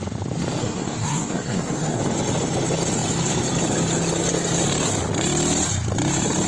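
Quad bike engine running and being revved, its pitch rising and falling about five and a half seconds in.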